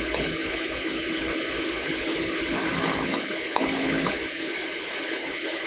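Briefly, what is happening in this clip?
TIG welding arc buzzing steadily as steel knife blanks are tack-welded together, with a few sharp clicks.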